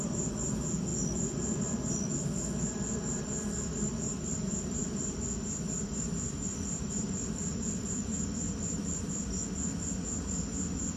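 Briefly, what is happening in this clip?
Night chorus of crickets: a continuous fast high trill.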